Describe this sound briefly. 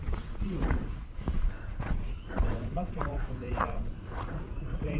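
Indistinct conversation among several men walking together, with footsteps on a dirt track.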